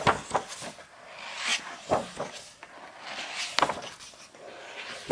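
Pages of a hardbound book being turned by hand: several quick paper swishes and rustles as the leaves are flipped over.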